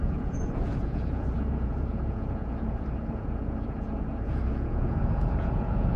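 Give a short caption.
Inside a Mercedes-Benz Conecto LF city bus, its OM926LA six-cylinder diesel engine running under a low, steady rumble as the bus moves slowly.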